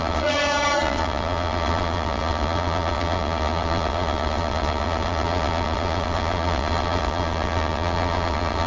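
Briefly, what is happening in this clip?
Class 67 diesel locomotive's EMD two-stroke V12 engine running steadily.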